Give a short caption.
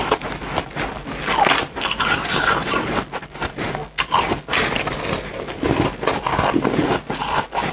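Close-miked chewing of crumbly white ice: a dense, continuous run of crackling crunches.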